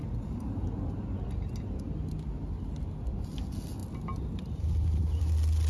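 Metal kebab skewers clinking lightly against the grill rack as they are turned by hand over a wood fire, with scattered crackles from the burning wood. A low rumble comes in near the end.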